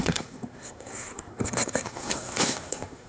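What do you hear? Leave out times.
A cardboard Lego set box being handled and opened, giving a string of separate short scrapes and tearing noises.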